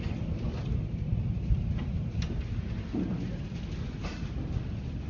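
Severe storm noise: a steady low rumble of wind and rain, with scattered sharp taps.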